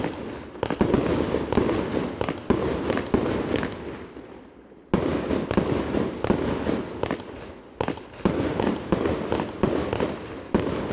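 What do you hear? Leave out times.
Evolution Fireworks 'Mayhem' fireworks cake firing in rapid succession.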